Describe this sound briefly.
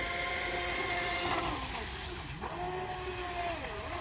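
Pro Boat Recoil 2 radio-controlled speedboat's brushless electric motor whining as it runs across the water, with a hiss of spray.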